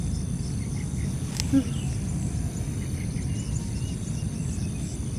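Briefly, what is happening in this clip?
Outdoor ambience of crickets trilling steadily.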